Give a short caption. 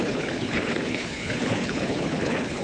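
Norco Sight mountain bike rolling down a dirt trail: a steady rush of wind over the microphone and tyres on dirt, with frequent short clicks and rattles from the bike over rough ground.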